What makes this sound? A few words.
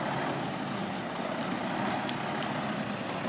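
truck engine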